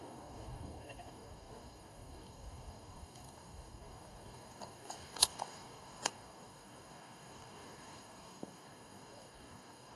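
Light wind noise with a few sharp clicks from a fishing rod and reel a little past halfway, the loudest a single crisp click, as a waggler float rig is cast.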